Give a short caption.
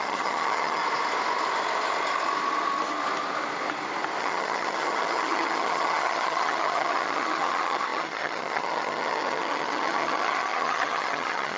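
Two coupled X 73500 diesel railcars approaching and passing close by, engines running with wheel and rail noise.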